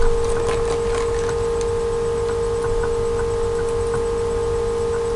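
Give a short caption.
Steady electrical hum.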